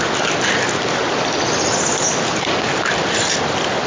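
Steady outdoor background hiss with a few faint ticks as a fillet knife works the skin off a smallmouth bass fillet on a flat rock. A faint rising bird whistle comes about halfway through.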